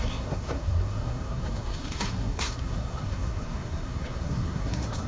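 Scattered clicks and light taps of a screwdriver and small hand tools against a coffee maker's base, the loudest click right at the start and another about two and a half seconds in.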